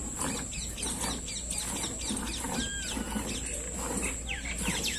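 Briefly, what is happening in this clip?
Milk squirting into a steel bucket as a cow is hand-milked, in quick irregular spurts, with small birds chirping now and then.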